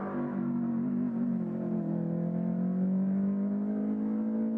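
Hill-climb race car's engine at high revs, driven hard along the course. There is a drop in pitch from an upshift about one and a half seconds in, then a steady note that slowly rises as the car pulls away.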